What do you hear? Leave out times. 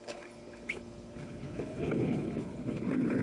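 Plastic toy train car of a ride-on roller coaster rolling down its plastic track.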